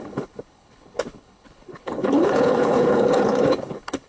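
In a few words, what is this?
sewing machine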